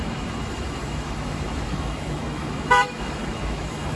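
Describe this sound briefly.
Steady road-traffic rumble from a busy multi-lane city avenue.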